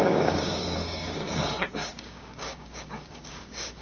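Chewing and mouth sounds from people eating sandwiches, with scattered clicks and heavy breathing. A loud breathy sound fades out over the first second or so.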